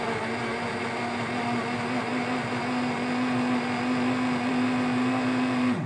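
Bosch VitaStyle Mixx2Go personal blender running at a steady pitch as it purées lemon juice, onion and pineapple, then winding down and stopping near the end.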